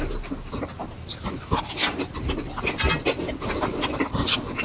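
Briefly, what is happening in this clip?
Close-miked chewing and mouth sounds: wet smacks and short clicks, irregular throughout.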